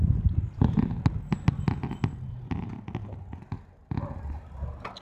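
A run of irregular light clicks and knocks that grow fainter.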